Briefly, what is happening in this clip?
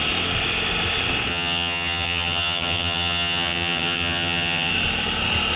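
Random orbital polisher running steadily with its pad on a truck's painted door, working in polishing compound: a steady high motor whine over a rough whirring.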